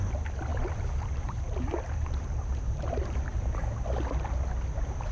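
Creek water gurgling and babbling in short, faint bursts over a steady low rumble on the microphone, with a constant high insect drone, likely crickets, behind it.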